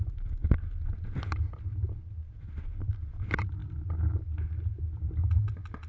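Paintball markers firing: scattered single pops and then, about five and a half seconds in, a quick string of roughly ten shots in well under a second, over a steady low rumble.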